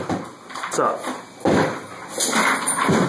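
A voice making short sounds whose pitch falls, three times, with no clear words.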